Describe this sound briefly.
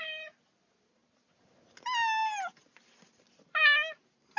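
Domestic cat meowing repeatedly.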